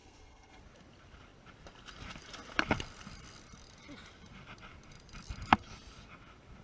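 Spinning reel being worked against a bent rod with a fish on the line, faint mechanical clicking. Two sharp knocks, one nearly three seconds in and a louder one near six seconds.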